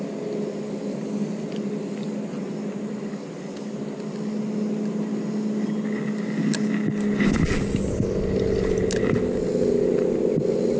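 Spinning reel being cranked to retrieve line, a steady mechanical whirr, with a few sharp handling clicks in the second half and a short rush of noise a little after halfway.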